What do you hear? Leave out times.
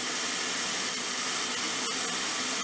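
Kitchen tap running steadily into a plastic bowl in a stainless steel sink, the stream landing on a block of dried rice noodles and filling the bowl with water to soak them.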